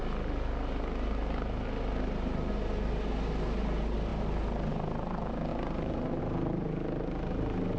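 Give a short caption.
Air ambulance helicopter flying low overhead, its engine and rotor sound loud and steady.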